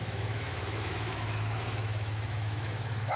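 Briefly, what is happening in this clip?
A pack of road racing bicycles sweeping past close by, a dense rushing of tyres and air, over a steady low engine hum.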